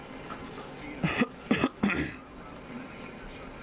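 A person's voice, briefly, a little over a second in, over steady background noise.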